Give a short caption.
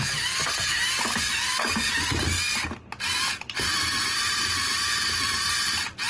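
Small electric drive motor and gearbox of a homemade remote-control tractor whining as it drives, stopping and starting several times. The gearbox is geared for pulling power rather than speed, so the model moves slowly.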